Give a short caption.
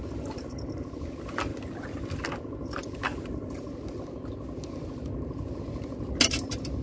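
A small boat's engine running steadily, with irregular sharp clicks and knocks over it.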